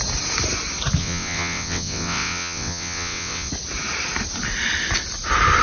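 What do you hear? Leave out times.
Footsteps scuffing and crunching on a dry-leaf-covered dirt trail, irregular and uneven, over a steady high hiss.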